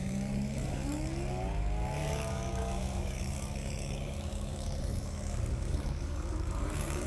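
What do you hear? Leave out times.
Sports car engines idling in a slow-moving queue.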